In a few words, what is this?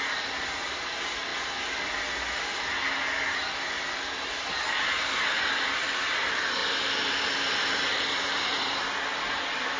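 hair dryer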